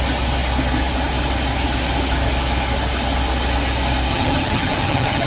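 Steady hum of a car's engine and road noise heard from inside the cabin while driving.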